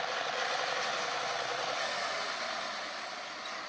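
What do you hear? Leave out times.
Farm-stock tractor diesel engines working hard while dragging a weight-transfer sled.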